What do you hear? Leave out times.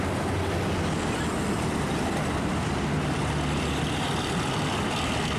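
Heavy diesel cargo trucks running close by on a busy road, their engines a steady low drone over traffic noise.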